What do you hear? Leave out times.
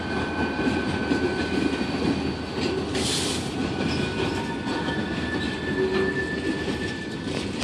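An EMD GP38-2 diesel locomotive rolls past close by.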